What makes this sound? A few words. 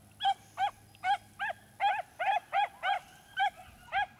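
dog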